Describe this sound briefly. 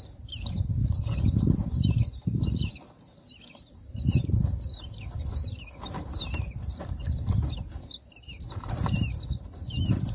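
Common myna nestlings begging: a rapid, unbroken stream of short, high, shrill cheeps as the hungry chicks gape to be fed.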